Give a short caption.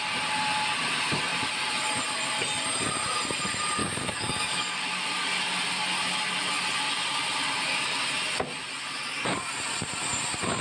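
Band sawmill running steadily as its blade cuts lengthwise through a white meranti log.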